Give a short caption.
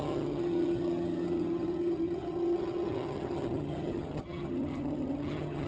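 V8 race car engine heard from inside the cabin at racing speed, revving up in long climbs through the gears.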